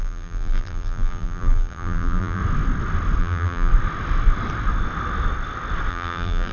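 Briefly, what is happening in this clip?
Arabian stallion galloping over grass, heard from the saddle: a regular rhythm of hoofbeats mixed with wind buffeting the microphone.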